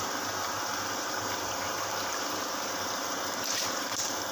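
A pot of water at a rolling boil, bubbling steadily. Near the end, rice is poured in from a bowl with a few brief splashes.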